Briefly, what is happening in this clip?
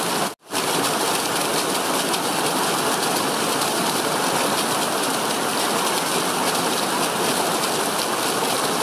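Small stream cascading steeply over rocks down a grassy bank.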